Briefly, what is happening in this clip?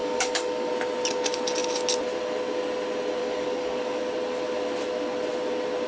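Liquid sauces being poured and spooned into a small glass bowl: scattered small splashes, drips and light clinks.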